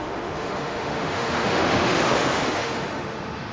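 A soft rushing sound that swells to a peak about two seconds in and then fades again.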